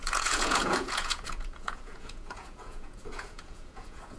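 A foil trading-card pack pulled open with a brief crinkle, then a stack of baseball cards thumbed through by hand: a run of light clicks and paper rustles.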